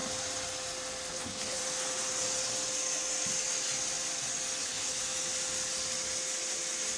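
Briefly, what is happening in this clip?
Roomba robot vacuum running on a hardwood floor.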